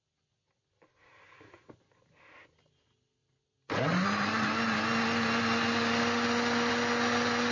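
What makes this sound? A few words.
blender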